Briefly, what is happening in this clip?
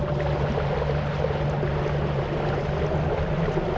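Kayak under way on a brushless electric motor at higher power: water rushing and splashing along the hull, with a steady motor hum.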